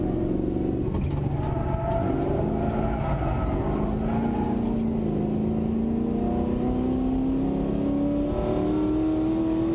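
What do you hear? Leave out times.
V8 race car engine heard from inside the cabin at racing speed, revving up in long climbs through the gears.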